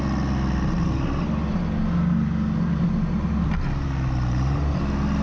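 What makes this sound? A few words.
tractor engine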